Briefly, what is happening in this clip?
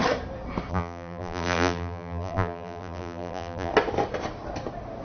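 Sealed trading-card foil packs and their cardboard box being handled on a table.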